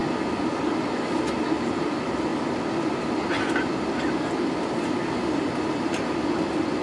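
Airbus A320neo cabin noise heard at a window seat during the climb after takeoff: a steady drone of the jet engines and the airflow over the fuselage, with a constant low hum. A few faint clicks come through it.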